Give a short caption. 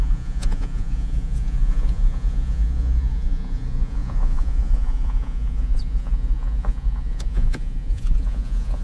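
A vehicle driving slowly on a gravel road.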